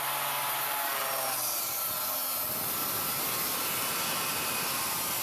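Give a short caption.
DeWalt D28870 14-inch (355 mm), 2200 W abrasive chop saw running at full speed.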